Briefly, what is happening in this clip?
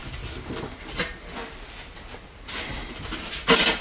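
A rolled sheet-steel tube handled and set down on a wooden workbench: scattered metallic knocks and clanks.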